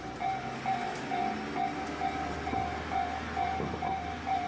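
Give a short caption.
Japanese level-crossing alarm ringing its repeating warning bell while a Tobu 10000 series electric train runs past, its running sound carrying a whine that falls in pitch.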